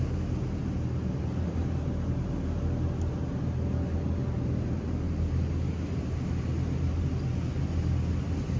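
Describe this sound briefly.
Steady low drone of a cruise yacht's engines underway.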